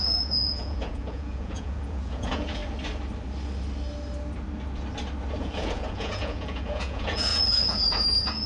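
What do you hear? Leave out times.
Skid steer working, its engine running steadily, with frequent clanks and knocks.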